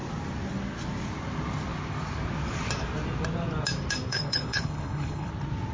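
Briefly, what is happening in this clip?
A steel hand tool clinks against a cylinder head as it is worked around a valve-spring bore.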